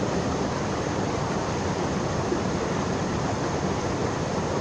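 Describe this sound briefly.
Steady rush of flowing water, an even unbroken noise with no distinct splashes standing out.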